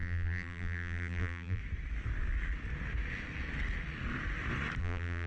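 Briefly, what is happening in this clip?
Motocross dirt bike engine running hard during a race, heard through an onboard camera, with heavy wind buffeting on the microphone.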